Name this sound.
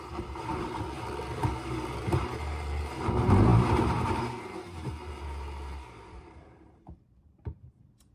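blender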